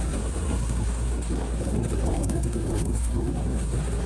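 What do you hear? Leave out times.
Car engine running steadily under load, with the rumble of tyres on soft beach sand, heard from inside the cabin.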